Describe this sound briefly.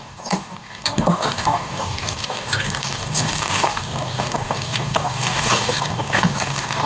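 Cleaver chopping through a large fish on a wooden cutting board.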